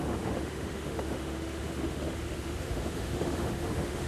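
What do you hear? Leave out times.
Motorcycle riding with wind buffeting the microphone over a low engine rumble.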